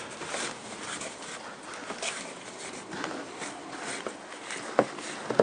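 Footsteps in snow on a partly shovelled path: a toddler's irregular steps, with two sharper knocks near the end.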